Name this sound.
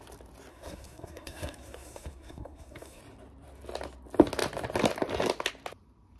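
paper bag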